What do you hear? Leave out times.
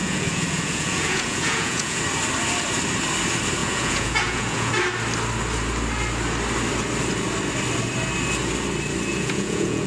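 Steady motor traffic noise.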